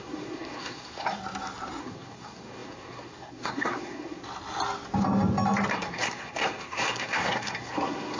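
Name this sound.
power tool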